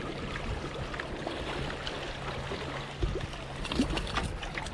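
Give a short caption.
Small waves lapping and trickling over the rocks at the water's edge.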